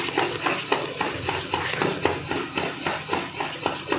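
Spoon stirring thick cake batter in a stainless-steel bowl: a quick, even run of taps and scrapes against the bowl, about four a second.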